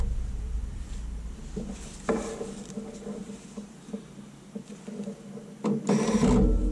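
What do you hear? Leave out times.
Work noise from inside a computer chassis.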